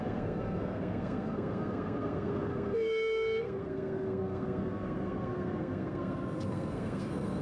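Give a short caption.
Train running, heard from inside the driver's cab.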